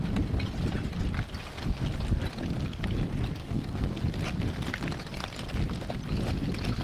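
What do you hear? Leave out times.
Wind buffeting the microphone with a gusty low rumble, over a steady crackling and clinking from the front of an advancing blocky lava flow as its cooling crust breaks and loose blocks shift.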